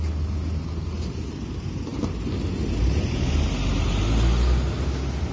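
City street traffic: a steady low rumble, with a car going by that swells to its loudest about three and a half to four and a half seconds in.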